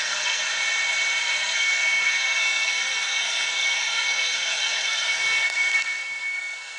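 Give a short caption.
Laser engraving machine running while marking a firearm part.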